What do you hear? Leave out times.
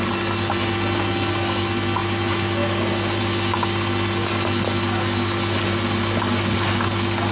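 A steady low electrical hum.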